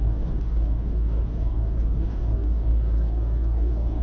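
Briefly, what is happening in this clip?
4x4 vehicle driving.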